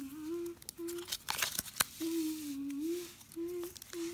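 A boy humming a wordless tune in several short held notes, with a few clicks and rustles of trading cards and foil booster wrappers being handled about two seconds in.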